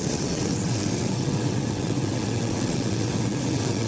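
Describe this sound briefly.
Cessna 172's engine and propeller in flight, a loud steady drone with the rush of air, heard from inside the cockpit.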